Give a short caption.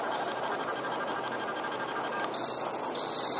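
Evening rainforest insect chorus: a steady high-pitched trilling, with a lower trill that starts and stops several times.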